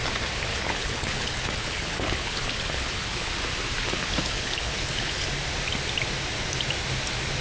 walk down the seasonal dry spring bed
Poljčane, Slovenia, July 2014